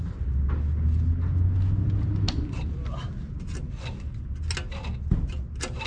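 An old tie-down strap being worked loose from a jet ski's trailer mount: a string of sharp clicks, knocks and rattles of the strap's metal hardware, from about two and a half seconds in, over a steady low rumble.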